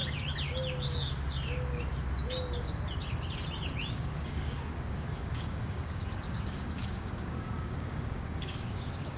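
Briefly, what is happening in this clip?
Small birds chirping and trilling.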